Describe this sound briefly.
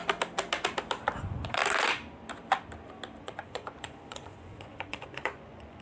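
Keys of a Mofii 666 wireless keyboard with round typewriter-style keycaps being pressed by a finger.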